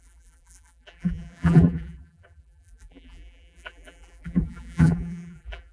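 Wooden hockey stick knocking on a wooden workbench as it is shifted and turned over: two pairs of dull thumps, about a second in and again near four and a half seconds in.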